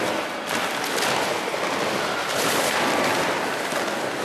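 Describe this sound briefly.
A large sheet of paper crumpling and rustling as a dancer moves in it.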